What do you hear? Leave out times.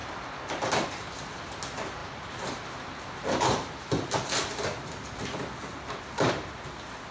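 Cardboard shipping box being handled and opened by hand: a string of short scrapes and rustles of cardboard.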